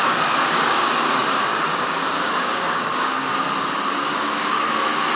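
Small motorbikes passing along a street, their engine noise fading away in the middle and starting to rise again near the end, over a steady hiss of street noise.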